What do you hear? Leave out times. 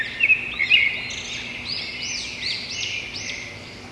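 Songbirds chirping and singing.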